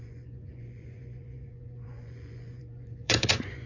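Soft, regular breathing close to the microphone over a low steady hum, then about three and a half seconds in a short, loud crackling burst of handling noise as hands come in to the fly-tying vise.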